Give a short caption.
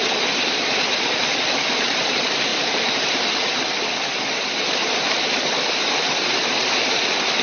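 Steady rushing of a creek and small waterfall, with the high whine of an RC rock crawler's electric motor and gears as it drives over wet rock.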